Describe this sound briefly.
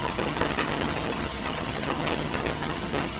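A fudge brownie being broken apart by hand.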